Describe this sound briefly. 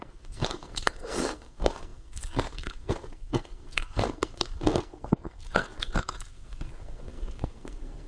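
Frozen matcha ice being bitten and crunched in the mouth.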